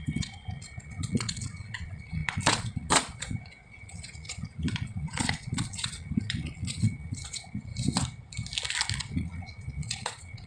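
Plastic wrap and paper wrapping on a sealed pack of banknotes crinkling and tearing as fingers peel it open, in irregular crackles and rustles.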